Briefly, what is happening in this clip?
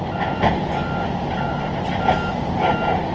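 Steady rumble of heavy machinery with a few sharp metallic knocks.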